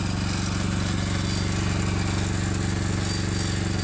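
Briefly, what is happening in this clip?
Ammann AFW150G mini asphalt paver running at work: a loud, steady engine note with a fast rattling pulse over a broad mechanical noise.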